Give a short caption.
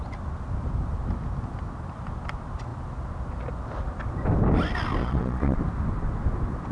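A small battery-powered RC car running on concrete.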